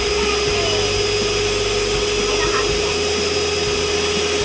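Electric stand mixer motor running steadily at one speed, a constant whirring hum that stops near the end.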